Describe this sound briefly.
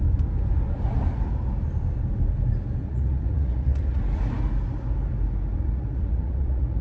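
Car driving on city roads: a steady low rumble of engine and tyre noise, with a few short swishes.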